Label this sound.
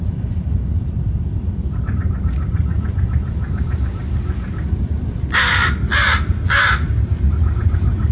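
crow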